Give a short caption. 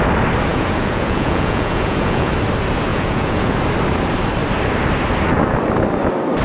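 Airflow and motor noise of an Eachine Micro Skysurfer RC plane heard through its onboard camera, with a faint steady whine under the rush.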